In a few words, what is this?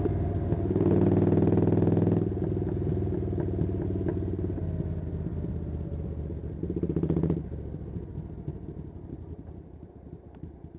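motorcycle engine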